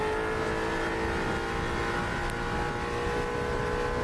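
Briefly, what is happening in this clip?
In-cabin sound of the HQ Holden Monaro's racing V8 at speed.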